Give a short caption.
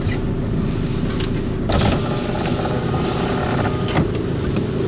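Vehicle driving slowly on a gravel road: a steady low engine and tyre rumble.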